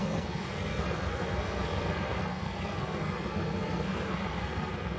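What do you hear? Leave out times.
The General Electric CF6-80 turbofan engines of an Airbus A330-300 run in a loud, steady jet roar as the airliner rolls past on the ground.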